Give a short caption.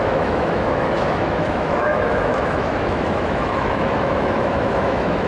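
Steady hubbub of a large indoor show hall: a murmur of voices with dogs barking and yipping in the background.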